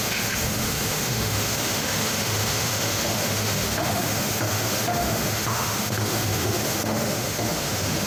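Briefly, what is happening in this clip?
Scattered knocks and taps of fish steaks and a knife being handled on a wooden chopping block, over a steady rushing background noise with a low hum.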